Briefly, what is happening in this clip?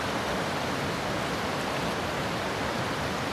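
Fast river current running over a cobble riffle: a steady, unbroken rush of water.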